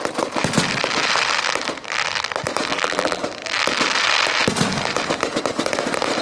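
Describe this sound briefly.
Fireworks display: aerial shells bursting in a dense, continuous run of crackling and popping.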